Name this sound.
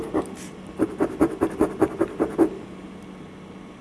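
scratch-off ticket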